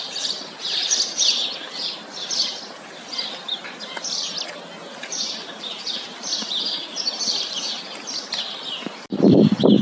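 Many small birds chirping and twittering, a steady run of short high calls. Near the end, a loud burst of low rumbling with knocks cuts in briefly.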